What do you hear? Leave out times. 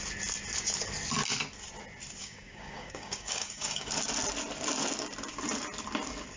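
Loose potting soil mixed with coco peat pattering as it is poured from a plastic bag into a glass enclosure and worked in by hand, with the bag crinkling. Faint and uneven.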